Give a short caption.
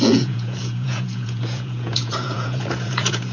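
Cardboard fast-food boxes being handled, lifted and set down on a table: a few light rustles and taps over a steady low hum.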